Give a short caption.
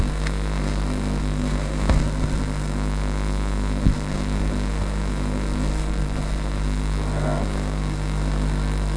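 Steady electrical mains hum from the open microphone and PA system.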